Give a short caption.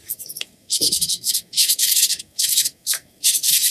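An ink brush scratching across paper in a series of separate strokes, each a short, scratchy swish with a fine crackle of bristles.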